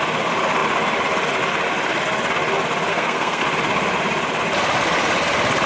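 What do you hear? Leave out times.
MH-60 Seahawk helicopters running on an aircraft carrier's flight deck, turbine engines and rotors turning, in a loud, steady sound that shifts at several cuts.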